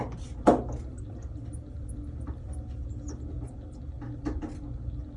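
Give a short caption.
Hand work on an iPad Pro screen: small clicks, taps and scrapes of a cloth and thin pick against the glass and the bench.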